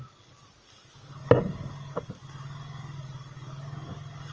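Motorcycle engine idling steadily, with a sharp knock about one and a half seconds in and a smaller one shortly after.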